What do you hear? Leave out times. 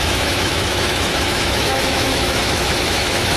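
Kia K9's gasoline direct-injection (GDi) engine idling steadily under the open hood, heard close to the accessory belt drive. It is a quiet, even idle.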